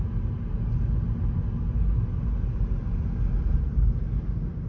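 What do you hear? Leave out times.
Steady low rumble of a car driving along a city street, heard from inside the cabin.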